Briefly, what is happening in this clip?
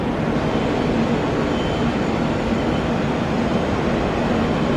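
Jet engines of an Airbus A320neo at takeoff thrust, a loud steady noise with a low hum through the takeoff roll and climb-out. The engines are CFM LEAP-1A turbofans.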